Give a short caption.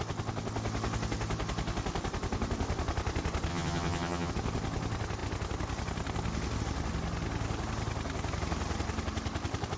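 Helicopter rotor chopping steadily, a fast even beat of blade thumps over a low engine drone.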